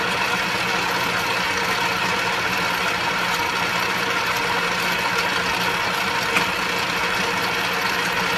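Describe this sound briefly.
Atlas 618 lathe running steadily, its spindle turning an aluminium bar.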